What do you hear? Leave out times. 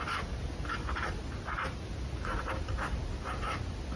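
A small paintbrush dabbing acrylic paint onto a canvas.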